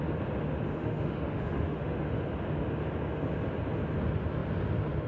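Motor scooter running steadily at cruising speed, its engine hum under a constant rush of wind on the microphone.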